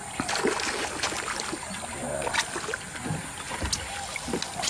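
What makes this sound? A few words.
boat splashing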